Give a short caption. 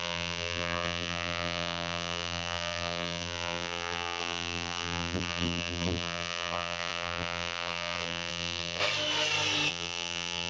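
JR Vibe E-8 electric model helicopter flying aerobatics: the rotor blades whooshing and the brushless motor whining, the pitch sweeping up and down again and again as the helicopter flips and swoops past.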